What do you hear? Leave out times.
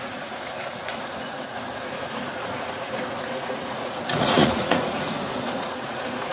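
Spaghetti in sauce sizzling faintly and steadily in a hot pan.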